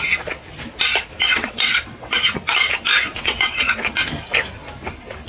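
Metal spoon and fork clinking and scraping against white ceramic dinner plates of rice and mutton, about a dozen sharp, irregular clinks.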